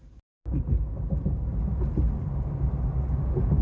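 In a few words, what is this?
truck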